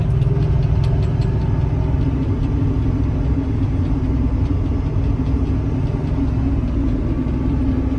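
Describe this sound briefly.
Claas Dominator Mega 208 combine harvester's engine and machinery running steadily, heard from inside the cab while it travels along a track.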